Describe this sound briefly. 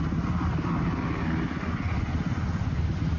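HH-60 Pave Hawk helicopter hovering low overhead.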